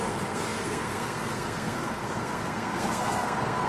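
Jet airliner engines running at taxi power: a steady rush with a faint high whine.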